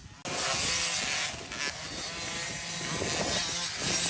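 Dirt bike engine running, starting abruptly about half a second in after a brief quiet moment, with small rises and falls in speed.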